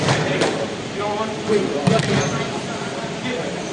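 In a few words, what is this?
volleyball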